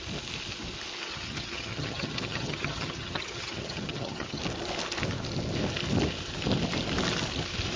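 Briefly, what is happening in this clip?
Mountain bike riding fast over a loose gravel track: a dense, steady crackle and rattle of the tyres on stones and the bike shaking, with wind noise on the microphone.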